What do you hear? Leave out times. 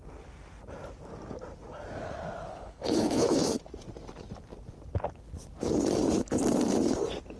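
Close-up eating sounds from tteokbokki with ramen noodles: chewing with soft, wet mouth clicks.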